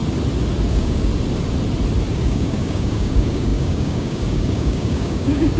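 Waterfall and river rapids rushing: a steady, even wash of water noise.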